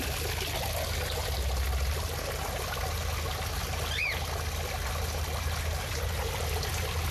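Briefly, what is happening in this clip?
Water trickling and splashing steadily from a pipe spout into a koi pond.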